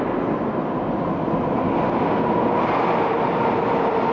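Moscow Metro train running, a loud steady rail rumble with a motor whine that drifts slightly down in pitch and grows clearer toward the end.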